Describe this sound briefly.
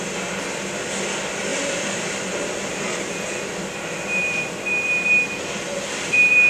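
Soundtrack of a sea-rescue video played over a hall's speakers.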